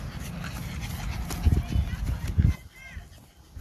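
A pug running on grass as it is chased, with a low wind rumble on the microphone and a few heavy thumps. The rumble cuts off suddenly about three seconds in, leaving it much quieter, with one short high-pitched sound.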